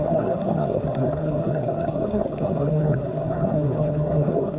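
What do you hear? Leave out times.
Underwater sound: a steady drone with two constant hum tones, one low and one higher, under a rough watery haze with faint gurgling and clicks.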